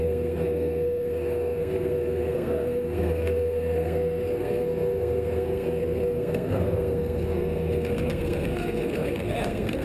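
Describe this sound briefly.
Chairlift base-terminal machinery running with a steady whine and a low hum.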